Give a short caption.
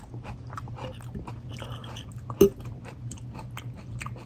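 A person chewing a mouthful of salad close to the microphone, with many small wet crunches.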